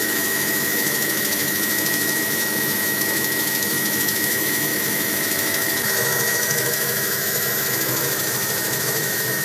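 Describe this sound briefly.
Homemade band saw with a plywood frame and MDF wheels running at speed, its electric motor driving the spinning wheels and blade with a steady whine.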